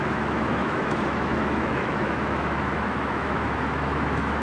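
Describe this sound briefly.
Steady loud outdoor noise over a soccer pitch.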